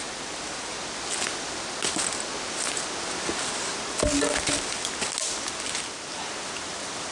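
Sharp woody knocks and cracks as freshly cut maple logs are handled. The loudest is a hollow knock with a short ring about four seconds in, heard over a steady background hiss.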